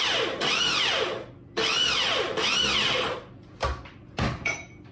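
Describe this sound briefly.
Small electric grinder run in about five short pulses, its motor whine rising and falling in pitch within each pulse as it grinds granular acorn meal toward flour. A few sharp knocks follow as it is handled.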